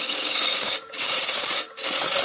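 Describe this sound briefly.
Steel lathe turning tool cutting into the face of a spinning wooden blank as it is hollowed out.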